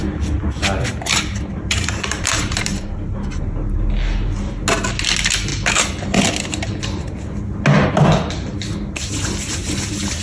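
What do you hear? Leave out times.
Crinkling and clicking of a plastic jar of hair styling product being handled, its lid twisted off and its seal peeled back.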